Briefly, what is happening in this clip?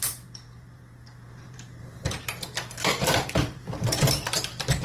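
Dillon RL550B progressive reloading press being cycled while loading .223 rounds: metal clicks and clacks of the press stroke and shell plate, and brass cases clinking.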